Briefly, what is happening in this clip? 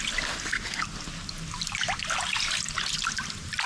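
Water splashing and sloshing in a shallow spring-fed pool as a person moves through it, in short irregular bursts.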